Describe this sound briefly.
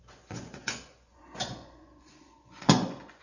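Hand tools clicking and knocking as they are handled and dropped into a tool pouch: a string of irregular clicks and clatters.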